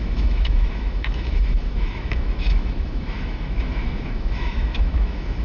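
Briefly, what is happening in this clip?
Rossignol skis hissing and scraping through chopped-up powder snow in a fast descent, with wind rumbling on the microphone. A few sharp clicks stand out.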